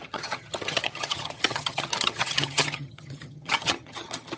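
Brown paper bag and its wrapping crinkling and rustling as they are handled and opened: a dense run of crackles that thins to a few scattered clicks after about three and a half seconds.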